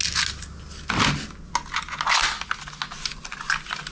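Plastic toy guns clicking and knocking against one another as they are handled and lifted out of a cardboard box, with the sharpest knock about two and a half seconds in.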